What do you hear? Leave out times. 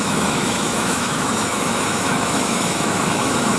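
An Airbus H135 (EC135) twin-turbine helicopter runs on the ground with its main rotor turning.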